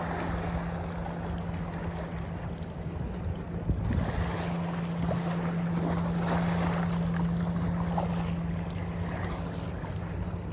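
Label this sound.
river water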